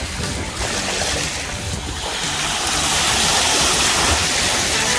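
Small waves washing up onto a sandy beach, with wind buffeting the microphone in a steady low rumble.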